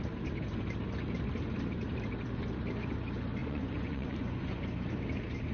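Small diesel engine of a narrow-gauge peat-railway locomotive running steadily, with a fast, even rattle over its low rumble.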